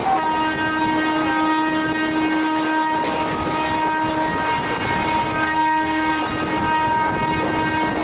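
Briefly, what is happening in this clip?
Express train running at speed, with steady wheel-on-rail noise and clickety-clack, while the WAP-4E electric locomotive's horn sounds in repeated blasts.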